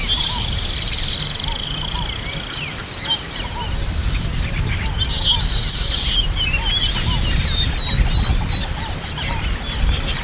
Angostura-San Sebastián, San Zenón, Magdalena, Colombia - Ciénaga San Zenón
Una angosta carretera de tierra en medio de la ciénaga de San Zenón, poblada por pájaros y otras especies aacuáticas.
April 2022